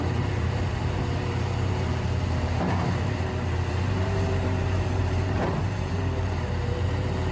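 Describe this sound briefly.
Large excavator working.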